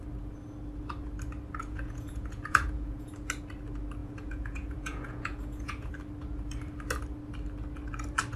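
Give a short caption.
Computer keyboard typing: irregular key clicks, a few louder key strikes among them, over a faint steady hum.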